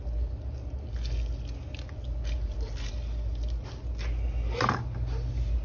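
Hands squeezing orange halves into a bowl: faint wet squishing and crunching with small clicks, over a steady low hum. About five seconds in, a small child gives a short fussy cry.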